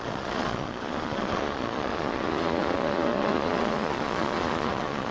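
Steady rush of city road traffic, with a brief faint tone about three seconds in.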